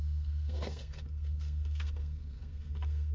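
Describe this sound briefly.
A black cat purring, a deep steady rumble that swells and fades with each breath as it is stroked.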